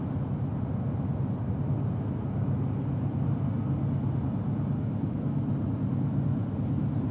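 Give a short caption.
GE C44-9W diesel-electric locomotives, with 16-cylinder GE 7FDL engines, running at the head of a double-stack container train: a steady low engine drone that grows gradually louder as the train approaches.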